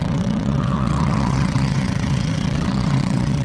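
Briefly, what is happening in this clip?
Racing go-karts running on the track, their small single-cylinder engines making a continuous drone.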